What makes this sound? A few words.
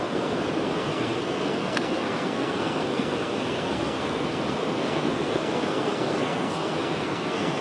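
stream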